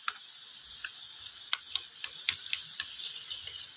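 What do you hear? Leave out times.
Metal spoon stirring mashed boiled egg yolk and a little water into a paste in a ceramic dish, clicking and scraping against the dish at irregular moments over a steady hiss.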